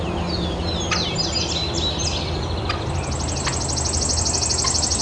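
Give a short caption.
Young wild hen turkey clucking and yelping in short, sharp notes scattered through the whole stretch. Behind it a high buzzing comes and goes, over a low steady drone.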